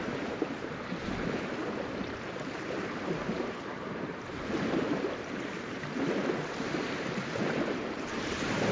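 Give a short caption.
Outdoor ambience of small waves lapping and wind buffeting the microphone, a steady, unevenly pulsing rush.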